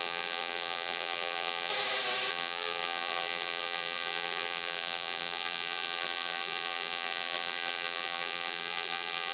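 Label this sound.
drone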